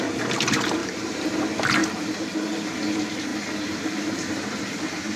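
Water from a garden hose pouring steadily into a plastic tub that already holds water. Two brief sharp sounds stand out, about a half and one and a half seconds in.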